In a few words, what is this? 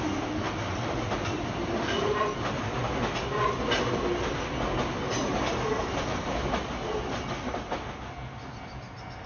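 train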